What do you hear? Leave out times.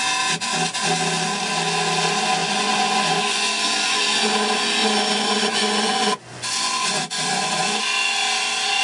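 Turning tool cutting the inside of a wooden bowl spinning on a lathe: a continuous scraping hiss of shavings peeling off the wood, broken by a few brief gaps where the tool leaves the surface.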